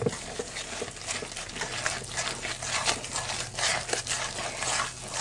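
Spoon stirring a thick, lumpy flour-and-water tempura batter in a stainless steel mixing bowl: a run of soft, irregular scraping strokes.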